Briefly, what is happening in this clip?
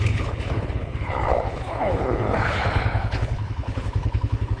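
Royal Enfield Himalayan's single-cylinder engine running as the motorcycle is ridden along a sandy dirt trail, heard from on the bike.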